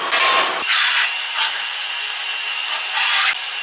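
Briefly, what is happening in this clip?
CNC engraving machine during a tool change: wrenches on the spindle's collet nut.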